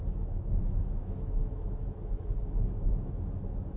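Steady low road and tyre rumble inside the cabin of a Jaguar I-PACE electric car while it is being driven, with no engine sound.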